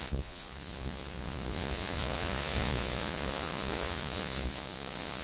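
Sea water rushing and splashing around a waveski as it is paddled, with wind buffeting the microphone, and a couple of sharper splashes. Near the end the sound turns suddenly duller.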